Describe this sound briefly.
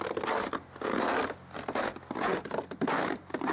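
Footsteps crunching through crusty snow at a steady walking pace.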